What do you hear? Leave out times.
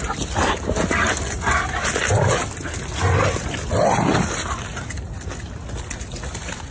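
Two dogs, a borzoi and a brown dog, growling in repeated bursts while play-fighting.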